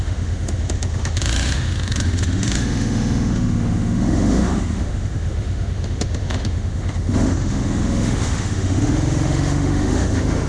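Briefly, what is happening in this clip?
Kawasaki KVF 750 Brute Force ATV's V-twin engine running steadily, rising and falling in pitch several times as the throttle is opened and closed.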